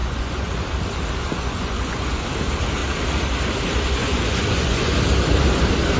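Heavy rain falling on a flooded street, with a bus driving through the floodwater; the wash of water off its tyres grows louder as it passes close, from about halfway through.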